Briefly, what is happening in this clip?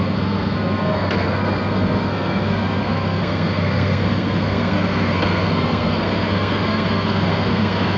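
The Volvo D6D six-cylinder diesel engine of a 2004 Volvo EW180B wheeled excavator running at a steady speed.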